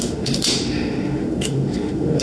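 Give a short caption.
Boiled crab leg shell cracked and peeled by hand.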